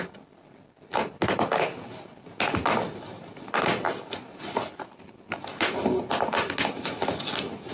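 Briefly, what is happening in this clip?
Soft, irregular crackling and clicking, in scattered short bursts with brief silent gaps between them.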